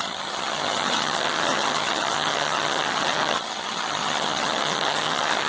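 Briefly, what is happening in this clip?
Rain falling steadily, a dense, even hiss.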